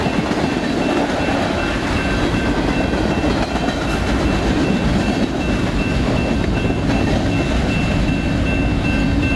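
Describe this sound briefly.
Freight train's covered hopper cars rolling past at speed: a loud, steady rumble with wheels clattering over the rail, and a thin steady high ring running through it.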